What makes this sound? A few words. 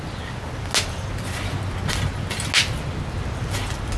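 crack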